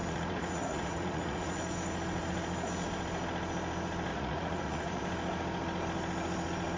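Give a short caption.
Compact diesel tractor engine running steadily while its backhoe digs mud at a pond's edge.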